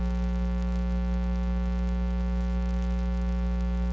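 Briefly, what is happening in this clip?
A loud, steady electrical buzz: a low hum with many evenly spaced overtones that cuts in suddenly and holds without any change, typical of mains hum on a video transfer's audio line.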